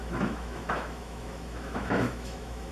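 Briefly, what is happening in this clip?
A hedgehog scrabbling and bumping inside a cardboard toilet paper tube: a few short knocks and scrapes.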